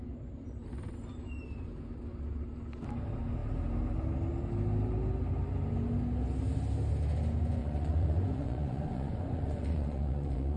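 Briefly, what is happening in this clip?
Irisbus Agora L articulated city bus's diesel engine pulling under acceleration.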